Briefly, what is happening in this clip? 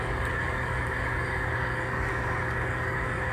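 Steady drone of a model EMD diesel locomotive consist's engine sound as the train works downgrade: a constant hum with a few steady tones that does not rise or fall.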